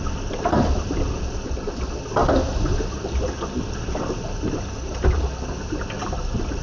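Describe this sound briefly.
Water and laundry sloshing in the turning drum of a Theo Klein toy washing machine, a replica of the AEG Lavamat, with a few sharp knocks along the way.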